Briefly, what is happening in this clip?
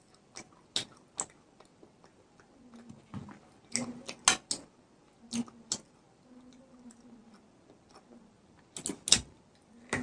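Close-miked crunching and chewing of brittle baked-clay pot pieces coated in white chalk (khadi) paste.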